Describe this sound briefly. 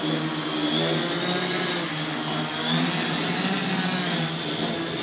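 Hobbyking X4 quadcopter's motors and propellers buzzing steadily while it hovers low, the pitch wavering up and down.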